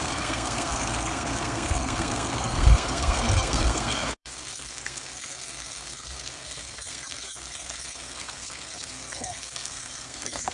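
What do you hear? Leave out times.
Steaks sizzling in hot oil in a skillet.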